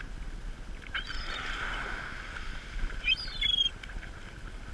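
Gulls calling: a short cry near the start, a longer one about one and a half seconds in and a sharp, falling call about three and a half seconds in, over a steady hiss of wind and lapping water.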